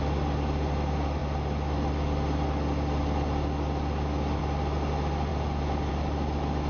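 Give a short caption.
Cessna 172's piston engine and propeller running at a steady speed: a loud, even drone with strong low tones that does not change.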